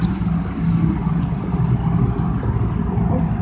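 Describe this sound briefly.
Car engine running at idle: a steady low hum, with a few faint clicks over it.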